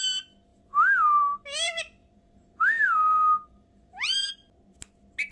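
Indian ringneck parakeet giving short, sharply rising calls about four times, alternating with two longer whistles that rise, dip and then hold a steady note.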